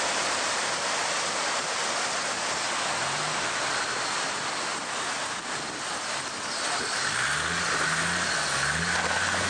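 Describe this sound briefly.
Swollen stream rushing loudly over rocks, steady throughout.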